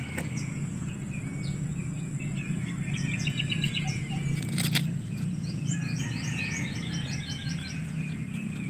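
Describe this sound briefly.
Small birds chirping and trilling in repeated bursts over a steady low rumble, with scattered crisp clicks as a goat bites and chews a leaf.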